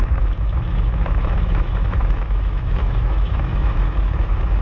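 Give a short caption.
Polaris RZR side-by-side's engine running steadily as it drives along a dirt trail.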